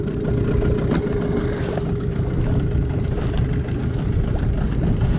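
Small boat motor running at a steady pitch, with a low rumble under it and one short knock about half a second in.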